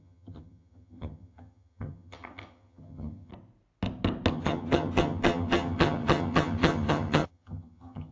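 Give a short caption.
Metal gun parts being worked by hand on a wooden workbench.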